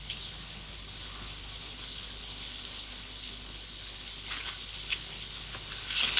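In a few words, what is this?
shower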